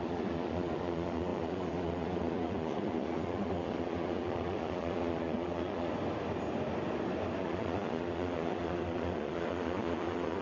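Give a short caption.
Cabin running noise of a 71-154 (LVS-2009) tram travelling through an underground tunnel: a loud, steady rumble of wheels on rail and running gear that does not let up.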